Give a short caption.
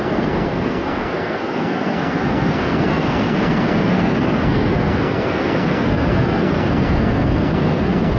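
Ocean surf washing up on the beach.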